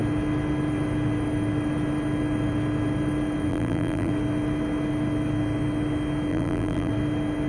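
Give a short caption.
Steady engine and airflow drone heard inside a small aircraft's cabin in flight.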